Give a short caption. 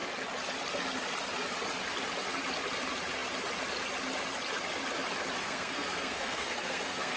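Shallow creek water running over flat rock ledges in small riffles: a steady, even rush of water.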